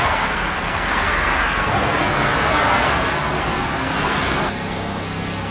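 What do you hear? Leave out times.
Steady traffic noise.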